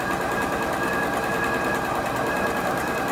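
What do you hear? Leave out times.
Computerised domestic sewing machine running steadily, stitching a seam.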